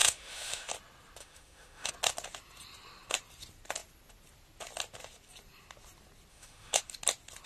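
A stickerless 3x3 plastic puzzle cube being turned by hand, its layers clicking and scraping in quick, irregular turns.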